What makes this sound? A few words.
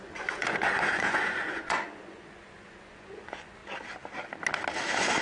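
toy viewer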